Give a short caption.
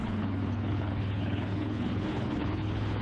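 Steady ocean surf and wind with wind noise on the microphone.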